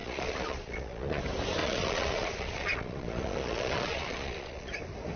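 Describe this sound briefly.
Wind rushing over the microphone and water washing along the hull of a Hunter 356 sailboat under sail in strong wind, with a few sharper splashes or gusts standing out.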